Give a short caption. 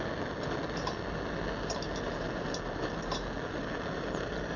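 Fire Maple FMS-300T canister gas stove lit with a click.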